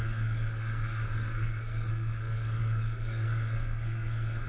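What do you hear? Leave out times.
Porsche 944's four-cylinder engine running steadily at highway cruise, a constant low drone mixed with road and wind noise, heard from inside the cabin.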